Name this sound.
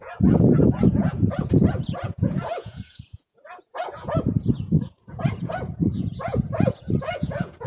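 whistle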